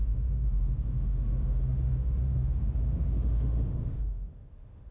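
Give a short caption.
Sightseeing boat's engine running with a deep, steady rumble, heard from the bow.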